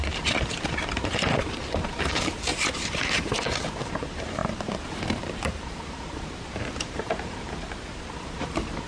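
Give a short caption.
A folded paper leaflet being handled and unfolded: scattered bursts of paper rustling and crinkling, with a handful of sharp snaps and clicks between quieter pauses.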